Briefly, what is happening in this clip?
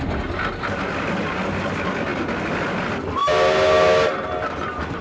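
1906 Advance steam traction engine running steadily on the road while its steam whistles are blown.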